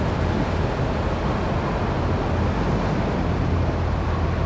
南寮村, Lüdao Township - sound of the waves
sound of the waves, Traffic Sound, Dogs barking
Zoom H2n MS +XY